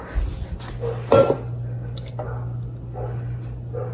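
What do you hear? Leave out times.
Kitchenware being handled.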